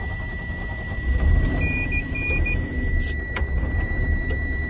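Air-brake truck's diesel engine just started, running and picking up about one and a half seconds in to build air pressure back up. The low-air-pressure warning buzzer sounds a steady high tone throughout, a sign that the air tanks are still below about 60 psi after the brakes were fanned down. A few short beeps come about two seconds in.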